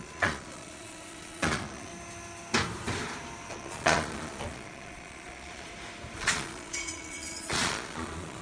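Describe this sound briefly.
Automatic HVAC duct production line for galvanized sheet steel running: a steady machine hum with a few held tones.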